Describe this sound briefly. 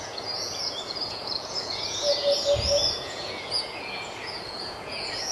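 Wild birds singing, with several songbirds chirping and trilling.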